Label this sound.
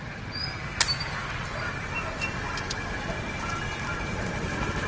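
dog, motor tricycle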